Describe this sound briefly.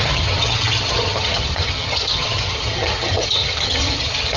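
Maida- and cornflour-coated chicken pieces sizzling and crackling as they deep-fry in hot oil, as more pieces are dropped in and stirred with a slotted spoon.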